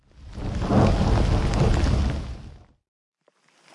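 A single peal of thunder, heavy and low. It builds over the first second, holds for about a second, and dies away by about three seconds in.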